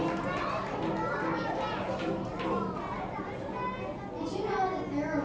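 Many children chattering at once in a large, echoing hall: a steady babble of overlapping voices.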